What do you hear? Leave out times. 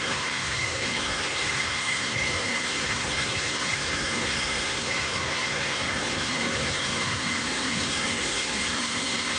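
A steady machine whine over a hiss, like an electric motor running continuously without letting up.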